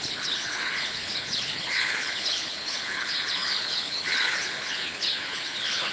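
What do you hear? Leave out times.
Many small birds chirping continuously.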